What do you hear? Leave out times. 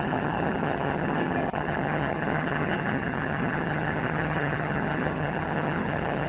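Diesel engine of an ICF-built DEMU (diesel-electric multiple unit) power car running with a steady drone while the train stands ready for departure.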